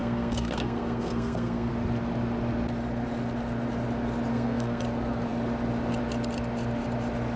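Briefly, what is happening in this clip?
The boat's motor humming steadily, with a few short scraping strokes of a knife cutting through a fish on a cutting table.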